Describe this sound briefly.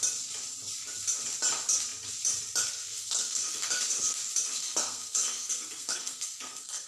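Metal spatula stirring and scraping in a steel kadai, with many quick clicks and taps, over the sizzle of green chillies and curry leaves frying in oil for a tadka.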